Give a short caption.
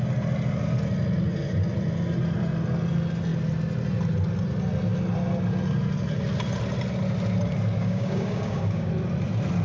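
Large-scale radio-controlled King Tiger (Tiger II) model tank running and driving, a steady low engine rumble.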